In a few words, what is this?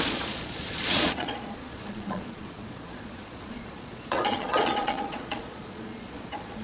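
clutch pressure plate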